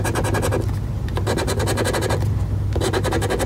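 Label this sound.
scratch-off ticket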